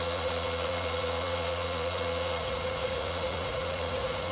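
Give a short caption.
Milling machine spindle running as a small end mill cuts a 1 mm slot into a brass cap: a steady tone over a low hum.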